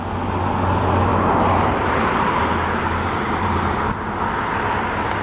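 Steady motor-vehicle and road-traffic noise, with a low hum that fades about three and a half seconds in.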